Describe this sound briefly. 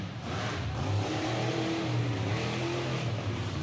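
Monster truck engines revving hard as the trucks run the track, the pitch climbing and falling again and again.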